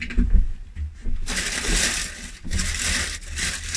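A few light knocks, then a clear plastic bag wrapped around a circular saw crinkling and rustling as it is handled, from about one and a half seconds in.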